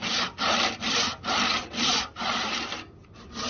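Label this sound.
hand saw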